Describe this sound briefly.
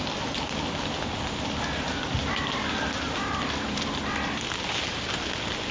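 Steady rain falling on woodland foliage.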